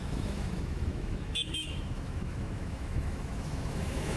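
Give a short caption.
Auto-rickshaw's small engine running as it drives through city streets, heard from inside the open cabin with road noise, its pitch rising as it picks up speed a couple of times. Short horn toots from the traffic sound now and then.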